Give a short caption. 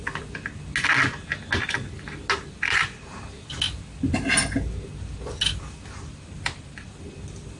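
Light metallic clicks and taps of a small hand tool and fasteners against a lathe DRO scale's aluminium housing as it is assembled, coming at irregular times.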